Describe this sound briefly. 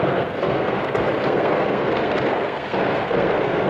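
Aerial fireworks display going off in a continuous barrage of bangs and crackle, the bursts following one another closely without a break.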